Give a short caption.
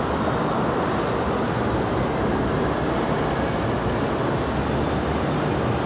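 Steady street traffic noise from double-deck electric trams and road vehicles rounding the street.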